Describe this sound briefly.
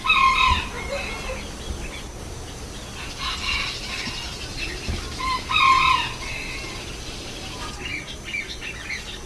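Mixed small birds chirping and calling around a ground feeding spot.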